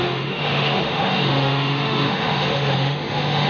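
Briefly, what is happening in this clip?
Small electric grass chopper running steadily, its motor humming under the rough shredding noise of its blades cutting green corn stalks and leaves fed into the hopper.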